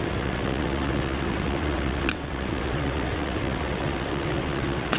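Two sharp clicks, about two seconds and five seconds in, as trading cards are flipped by hand from the front of a stack to the back, over a steady background hum and hiss.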